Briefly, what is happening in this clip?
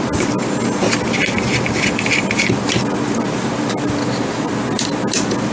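Small Torx screwdriver backing out tiny screws from a GPS unit's circuit board: faint scattered clicks and scrapes of the metal bit in the screw heads.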